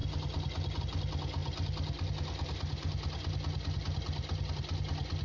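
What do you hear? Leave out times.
Honda CB's single-cylinder four-stroke engine idling steadily, heard close up at the cylinder head. This is a test run after its cam chain tensioner has been fixed to cure the rattle of a slack cam chain.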